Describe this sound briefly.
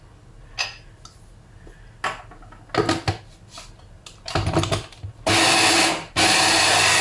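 A small electric blender chopping chickpeas into hummus paste.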